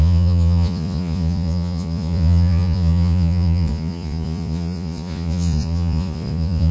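A steady low mechanical rumble with an even hum, cutting out for a moment near the start.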